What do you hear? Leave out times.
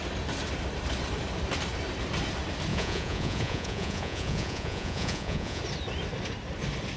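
Freight cars of a long CSX mixed manifest train rolling steadily past: a continuous rumble of steel wheels on rail, with frequent clicks as the wheels pass over the track.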